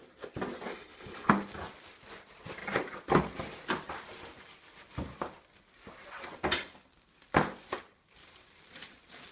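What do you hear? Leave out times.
Unboxing handling noise: a cardboard mailer being torn open and a laptop sleeve pulled out of a crinkling plastic bag, with irregular rustling, crackling and sharp clicks.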